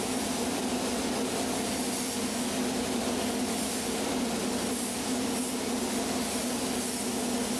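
DeVilbiss GTi gravity-feed paint spray gun spraying solvent metallic basecoat: a steady hiss of atomising air over a steady low hum. The hiss drops out for a moment near the end.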